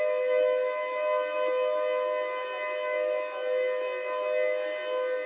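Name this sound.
siren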